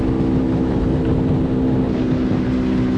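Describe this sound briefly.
Small skiff's outboard motor running steadily at cruising speed, its note holding at one pitch over a steady rush of wind and water.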